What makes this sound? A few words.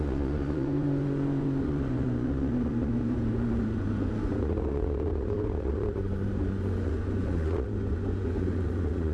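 motorcycle engine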